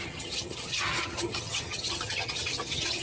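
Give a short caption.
A stream of water pouring into the steel bowl of a running bakery planetary mixer, splashing onto the turning beater and the mango biscuit dough, with many small clicks and a few louder splashes. The water is being added to the dough as it mixes.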